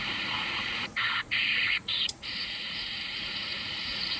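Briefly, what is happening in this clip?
Static hiss from a Stryker SR-955HP radio's speaker, receiving on the 11-meter band.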